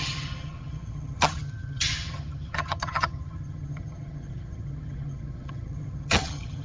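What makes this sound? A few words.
air rifle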